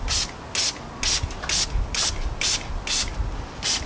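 Hand trigger spray bottle squirting carpet dye onto carpet in quick repeated pumps: about two short hisses a second, eight in all.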